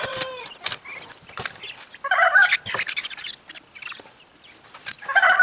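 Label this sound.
chicken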